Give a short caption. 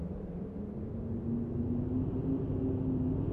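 Howling wind.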